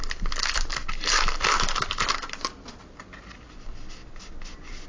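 A trading card pack's foil wrapper torn open and crinkled, loud for the first two and a half seconds or so. After that come softer light ticks of cards being slid and flicked in the hands.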